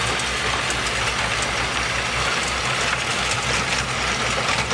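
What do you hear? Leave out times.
Kubota compact diesel tractor running steadily under load while its PTO-driven rotary tiller churns the soil, growing louder as it comes closer.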